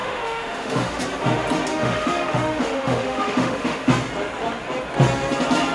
Zürich, Bellevue, Schweiz - Umzug
Die Zünfte treffen bei dem Sechseläuteplatz ein. Volk, Blechmusik, Trommel
Sechseläuten ist ein Feuerbrauch und Frühlingsfest in Zürich, das jährlich Mitte oder Ende April stattfindet. Im Mittelpunkt des Feuerbrauchs steht der Böögg, ein mit Holzwolle und Knallkörpern gefüllter künstlicher Schneemann, der den Winter symbolisiert.